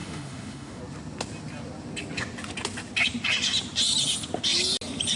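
A baby monkey's short, high-pitched squeaks and scratchy clicks, starting about halfway through and coming in a quick run toward the end, over a faint low murmur.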